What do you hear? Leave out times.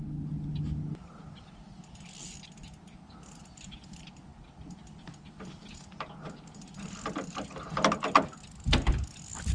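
Spinning fishing reel being cranked.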